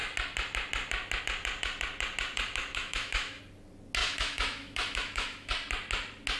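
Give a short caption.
Tok sen massage: a wooden mallet rapidly tapping a wooden wedge held against a person's back, giving fast runs of sharp wooden clicks broken by short pauses.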